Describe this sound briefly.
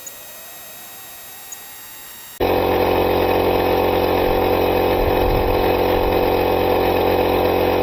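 The UTRAI Jstar6 jump pack's built-in 12-volt air compressor runs steadily under load, pumping up a large truck tire from low pressure.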